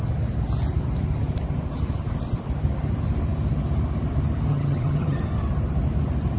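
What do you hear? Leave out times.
Stray cats meowing several times in short calls that fall in pitch.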